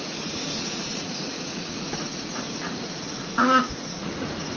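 Rural outdoor ambience: a steady high hiss, with one short animal call about three and a half seconds in.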